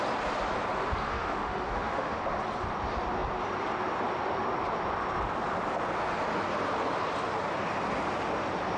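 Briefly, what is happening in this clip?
A train rolling past.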